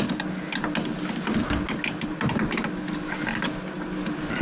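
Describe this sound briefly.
Irregular metallic clicks and knocks of hand tools and hardware against a snowmobile's rear suspension.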